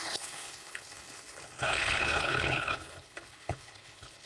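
A jet torch lighter hissing briefly, then a bottle-rocket fuse on a miniature black-powder cannon catching and sputtering, loudest for about a second around two seconds in, then burning on more quietly with a short crack near the end.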